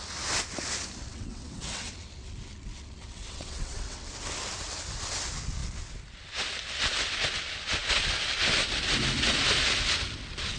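Thin plastic bag rustling and crinkling as it is handled, busiest in the second half, over a low wind rumble on the microphone.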